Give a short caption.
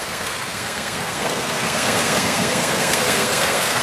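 Sea surf washing against shoreline rocks.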